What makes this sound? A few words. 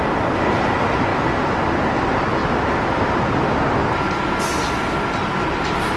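traffic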